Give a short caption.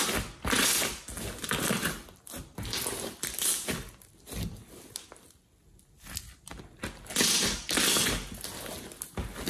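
A large mass of glossy slime squished, kneaded and stretched by hand.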